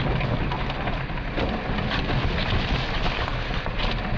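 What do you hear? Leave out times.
Ride noise from an electric mountain bike descending a dirt and rock trail fast: steady wind rush over the camera microphone mixed with the rumble and rattle of tyres and bike over rough ground.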